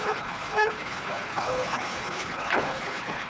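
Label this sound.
street traffic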